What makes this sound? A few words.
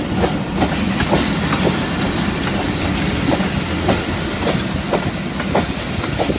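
train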